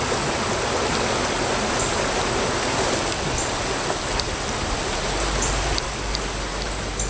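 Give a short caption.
Small creek water flowing and rippling, a steady rushing.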